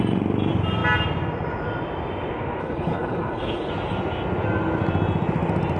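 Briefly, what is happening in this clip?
City street traffic noise with a few short vehicle horn toots.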